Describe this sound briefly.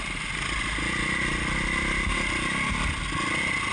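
Dirt bike engine running at speed under load on a rough trail.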